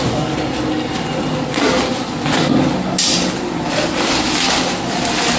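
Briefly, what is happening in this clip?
Plastic bubble wrap and foam packing sheet being pulled and torn off a parcel by hand: irregular rustles and crinkles.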